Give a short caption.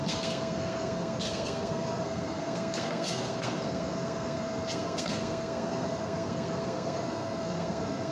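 About nine or ten light, irregular clicks and taps from hands working with electrical wiring. Underneath runs a steady hum with one constant high tone.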